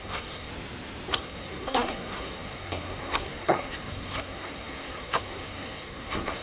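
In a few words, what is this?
clock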